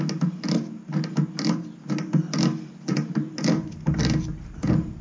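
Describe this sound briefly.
Hand tool clicking against metal fittings at the base of a gas water heater.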